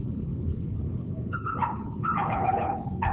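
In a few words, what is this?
dog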